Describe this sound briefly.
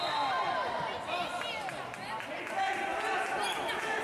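Basketball bouncing on a hardwood gym court during play, with indistinct shouts and chatter from players and spectators.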